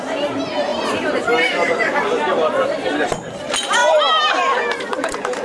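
A white plate stamped on underfoot and smashing with a sharp crack about three seconds in, over the chatter of a crowd.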